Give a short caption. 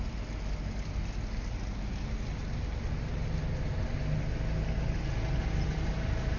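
Road traffic.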